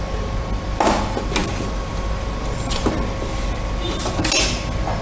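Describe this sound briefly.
Electric sewing machine running steadily, stitching through knit wool fabric with a fast, even rhythm.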